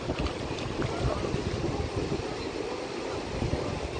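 Wind buffeting the microphone over the steady wash of small waves on a sand beach.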